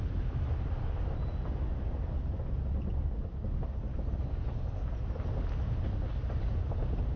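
A Dacia Duster on the move: a steady low rumble of engine and road noise, with a few faint light clicks.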